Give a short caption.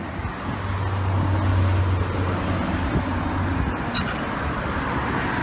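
Road traffic noise.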